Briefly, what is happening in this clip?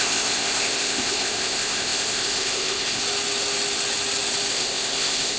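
Motor-driven Lego Technic gear train and turntable running steadily as it slowly rotates and tilts a model car, a continuous whirring gear chatter.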